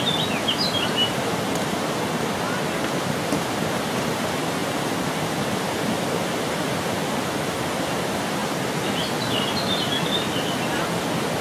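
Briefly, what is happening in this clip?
Steady rush of cascading water, an even, unbroken wash of noise.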